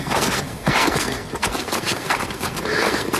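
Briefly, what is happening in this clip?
Footsteps in snow: a series of steps at a walking pace.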